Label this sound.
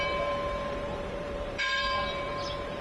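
bell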